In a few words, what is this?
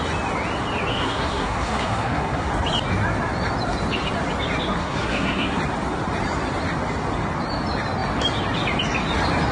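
bird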